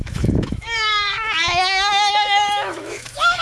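A child's voice held in one long, wavering high cry lasting about two seconds, starting just after half a second in, with a short low rumble just before it.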